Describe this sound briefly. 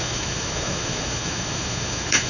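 Hobby nippers snipping plastic model-kit parts off the runner.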